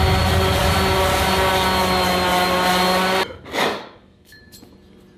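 DeWalt random orbital sander running on a laser-cut mild steel plate, a steady motor hum under the hiss of the pad on the metal, sanding off light rust and water spots as surface prep before powder coating. It cuts off abruptly about halfway through, followed by one short rustle.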